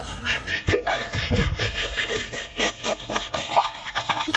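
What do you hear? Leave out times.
Laughter.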